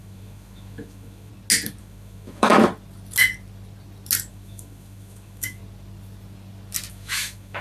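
Side cutters snipping the old BMS balance-lead wires on a lithium-ion battery pack: a string of about ten sharp clicks and snips, with the wires being pulled free and the cutters set down on a wooden table.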